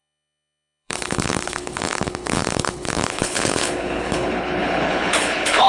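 Electric welding arc crackling and sputtering for about three seconds, then cutting off, leaving faint steady background noise and a single click.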